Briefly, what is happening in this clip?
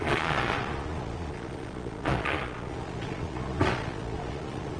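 Doors of a stacked front-loading washer and dryer being opened and shut: four short clunks and knocks.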